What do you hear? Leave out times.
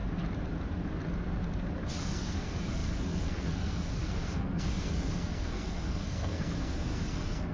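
Paint booth air handling running steadily, with the hiss of a compressed-air spray gun cutting in and out as the trigger is pulled.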